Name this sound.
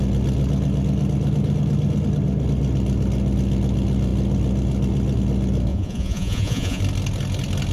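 car engine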